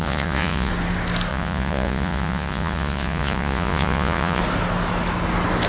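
A steady low mechanical hum over outdoor background noise, with a few faint clicks.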